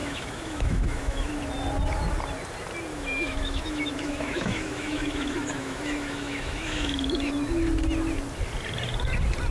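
Greater prairie-chickens booming: a chorus of low, hollow moans at nearly one pitch, one after another almost without a break, with faint short higher bird calls above and a single sharp click near the middle.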